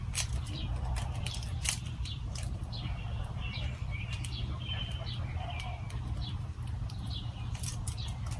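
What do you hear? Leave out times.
Small songbirds at a feeder chirping and chipping, many short high chirps scattered throughout.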